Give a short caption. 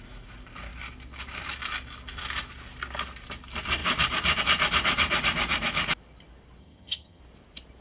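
Bench band saw cutting wooden knife-handle blocks.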